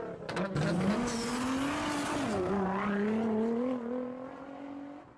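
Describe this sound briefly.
Car engine revving, its pitch rising and falling.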